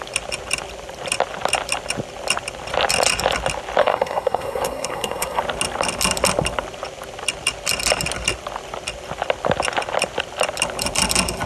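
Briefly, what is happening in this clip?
Hamster drinking from the metal spout of a cage water bottle: its licks knock the ball in the spout, making irregular sharp clicks and light rattles, sometimes in quick clusters.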